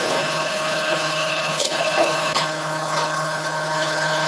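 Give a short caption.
Pneumatic brad nailer firing nails into pine boards.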